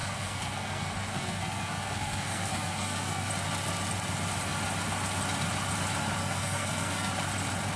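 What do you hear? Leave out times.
Rice combine harvester's diesel engine running steadily under load as it cuts and threshes rice, growing slowly louder.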